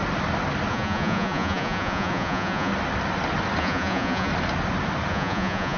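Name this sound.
rain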